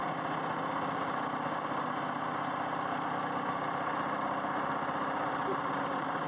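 Small boat engine running steadily as it drives a wooden boat along a river.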